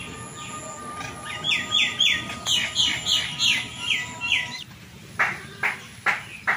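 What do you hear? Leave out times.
Birds calling.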